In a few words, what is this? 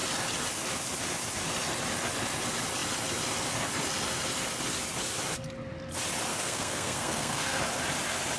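pressure washer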